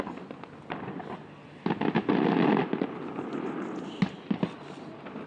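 Aerial fireworks shells bursting in a string of sharp bangs. About one and a half seconds in, a dense volley of overlapping bangs lasts about a second, followed by a few more separate bangs.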